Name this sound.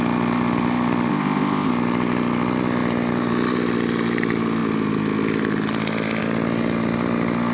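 brush cutter engine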